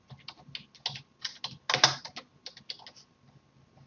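Typing on a computer keyboard: a quick run of about a dozen keystrokes that stops shortly before the end.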